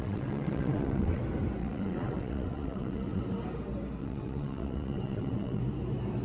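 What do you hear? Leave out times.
R142 subway train pulling into a station.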